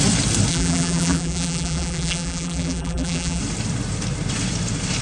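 Prawn tempura deep-frying in hot oil: a steady sizzle with scattered crackles, easing slightly after the first second or so.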